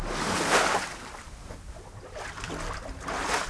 The Sea in a Pipe - Aldeburgh, Suffolk, UK
Between Aldeburgh and Thorpness at this exact spot is an inspection cover through which can be heard the sea. It only occurs at certain states of the tide and weather. I have only heard it once when I made this recording. Recorded with a Mix Pre 3 and a Rode NTG3 shotgun mic.